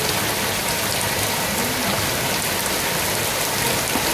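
Heavy rain falling steadily: an even hiss of a downpour with scattered sharp drop ticks.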